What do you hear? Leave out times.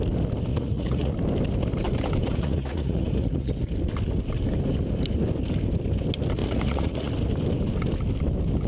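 Mountain bike descending a dirt and gravel singletrack: loud wind rushing over the camera microphone together with tyre rumble and the rattle of the bike, with occasional sharper knocks.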